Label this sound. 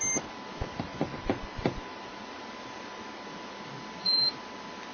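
beep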